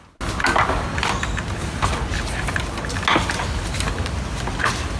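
Sharp knocks and clicks of a bamboo ladder being climbed, as hands and feet take hold of the rungs. The loudest knock comes a little past three seconds in, with a few lighter taps between.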